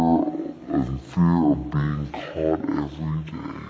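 A man's voice speaking in short phrases with brief pauses, fading out near the end.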